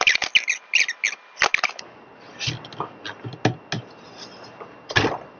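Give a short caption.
Sharp clicks, taps and knocks of a small metal pick tool against a guitar headstock's tuner holes and bushings, mixed with the handling of the wooden neck.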